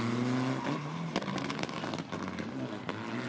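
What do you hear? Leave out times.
Rally car engine at full throttle, pitch rising as it accelerates.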